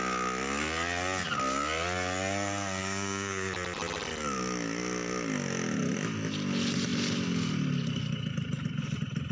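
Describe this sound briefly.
Two-stroke Yamaha RX Special motorcycle engine revving hard under a heavy load of teak logs on an uphill dirt track, its pitch surging up and down.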